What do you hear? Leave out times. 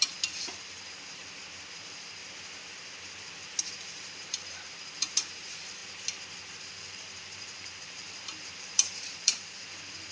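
A spatula stirring vermicelli in a stainless-steel kadai, clinking against the pan.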